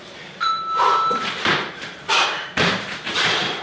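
Feet landing on gym floor mats as two people do power hops and forward jumps: a run of thuds about every half second, with a brief thin squeak near the start.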